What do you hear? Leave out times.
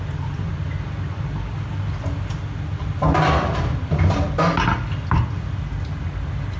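Pot of shrimp and vegetable soup bubbling at a boil, with several sharp clinks and knocks of the pot and its lid.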